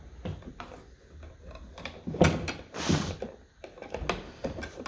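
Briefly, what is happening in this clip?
Steel wire strippers and electrical wires being handled.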